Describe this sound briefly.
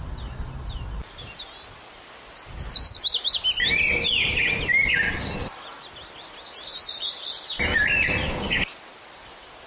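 European robin singing: two bursts of rapid, high, falling notes.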